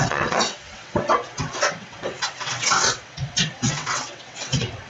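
A trading card box being unwrapped and opened by hand: crinkling plastic wrap and cardboard flaps being pulled open, in faint, scattered short rustles and taps.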